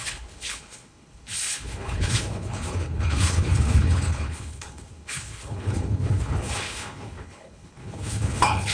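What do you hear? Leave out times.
Heavy wheeled steel tool chests being rolled on their casters.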